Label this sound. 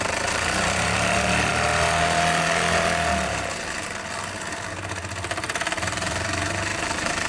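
toy steam engine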